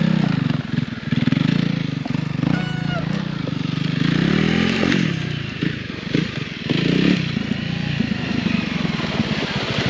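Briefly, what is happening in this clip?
Honda CRF300L single-cylinder dirt bike engines running: one idling steadily close by while another is ridden off over rough ground, its revs rising and falling.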